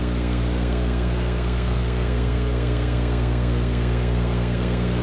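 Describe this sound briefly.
Steady hiss with a buzzing mains hum from an analogue videotape soundtrack.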